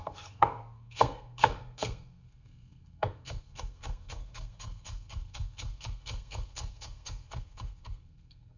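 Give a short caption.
Large vintage Chinese cleaver chopping red onion on an end-grain wooden cutting board.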